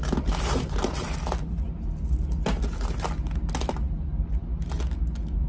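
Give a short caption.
Small metal jewelry pieces clinking and rattling as they are handled and sorted.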